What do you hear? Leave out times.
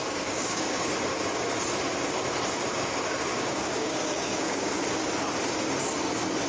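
Steady running noise of an MTR M-Train metro car heard from inside the cabin, with wheels on rails and the rumble of the car moving through a tunnel.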